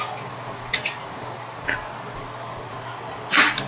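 A few faint computer keyboard clicks, roughly a second apart, over a low steady hum, with a louder short noise near the end.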